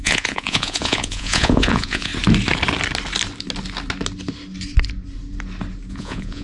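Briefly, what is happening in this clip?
iPhone box packaging being unwrapped and handled.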